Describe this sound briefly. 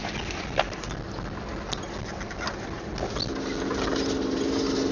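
Engine of a Toyota 4x4 running under load inside the cab while driving a rough dirt mountain track, with scattered knocks and rattles from the bumpy ground.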